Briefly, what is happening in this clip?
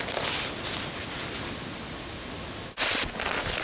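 Footsteps and rustling in uneven bursts.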